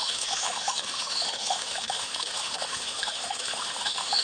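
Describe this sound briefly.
Water trickling and splashing steadily: a thin stream from a pipe falls into a brimming ceramic basin, and the overflow pours from a stone spout into a stone cistern below.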